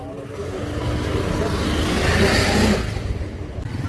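A motor vehicle driving past close by, growing louder for about two and a half seconds and then fading away.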